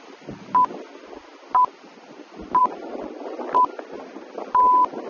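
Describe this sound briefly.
Workout interval timer counting down.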